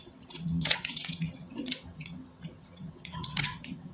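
Paper bag crinkling and rustling in the hand as cornstarch is shaken out of it into a cup: a run of short, irregular crackles.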